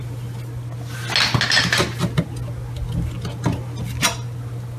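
Light metallic clicks and knocks from a rusty rear brake drum on a 2000 Plymouth Neon being worked loose by hand on its hub. There is a quick cluster about a second in and two single knocks near the end.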